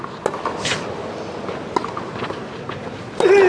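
Tennis ball struck by rackets in a baseline rally: three sharp hits about a second and a half apart, the last and loudest with a player's short grunt.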